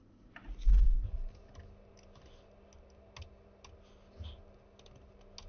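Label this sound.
keyboard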